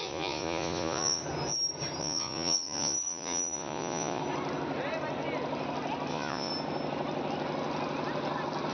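Children's voices speaking into handheld microphones, played loud through a large PA loudspeaker system over a steady noisy background.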